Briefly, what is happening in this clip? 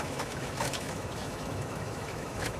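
Muddy water trickling and sloshing.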